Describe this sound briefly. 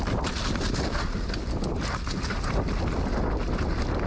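Wind buffeting a helmet-mounted GoPro's microphone during a mountain-bike descent, a steady low rumble, with tyre noise on dirt and loose rock and frequent knocks and rattles from the bike over the bumps.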